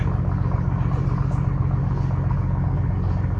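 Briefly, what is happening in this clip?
Motorbike engine running steadily at low revs: an even low hum that holds its pitch throughout.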